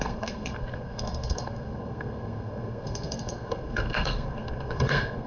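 Computer keyboard clicking in scattered short runs, with a few sharper clicks near the end.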